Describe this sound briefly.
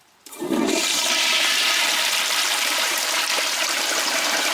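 1927 Standard Devoro flushometer toilet flushing.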